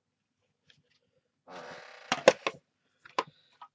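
A plastic paper trimmer (guillotine) is slid across a cutting mat and set down: a short scrape, then a few sharp clacks and knocks.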